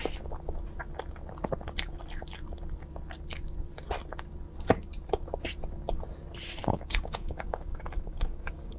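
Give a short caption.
Close-miked eating of a strawberry crepe cake: biting and chewing with many small mouth clicks throughout, picked up by a clip-on microphone, over a steady low hum.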